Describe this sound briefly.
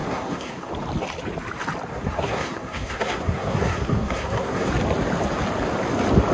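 Small ocean waves breaking and washing up over sand at the water's edge, with wind buffeting the microphone.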